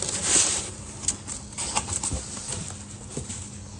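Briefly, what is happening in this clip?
Small cardboard shipping box being handled and opened with a box cutter.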